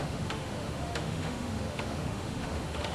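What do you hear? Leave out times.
Low, steady city-street rumble with scattered, irregular sharp ticks and clicks.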